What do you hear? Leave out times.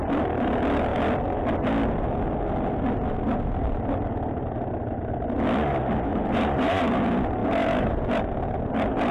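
Enduro dirt bike engine being ridden, its revs rising and falling with the throttle, very loud as picked up by a camera mounted on the bike. Knocks from the trail and wind on the microphone break in now and then.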